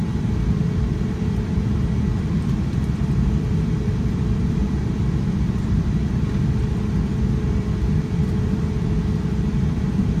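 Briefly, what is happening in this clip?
Steady low rumble inside the cabin of an Airbus A350-900, its Rolls-Royce Trent XWB engines at low power as the aircraft taxis, with a steady mid-pitched hum running through it and no change in level.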